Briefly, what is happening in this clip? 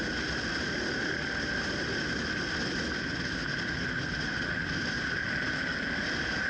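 Steady wind rush and engine noise of a motorcycle riding at speed, with a constant high-pitched tone that holds unchanged throughout.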